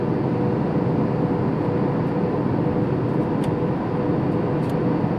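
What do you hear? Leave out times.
Steady airliner cabin noise: jet engines and rushing air heard from inside the cabin.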